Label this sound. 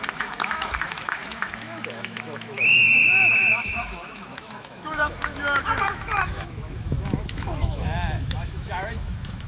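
referee whistle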